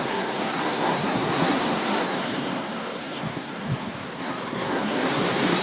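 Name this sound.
surf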